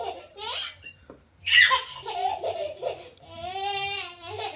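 Baby laughing in repeated bursts of giggles and squeals, with one longer wavering note about three and a half seconds in.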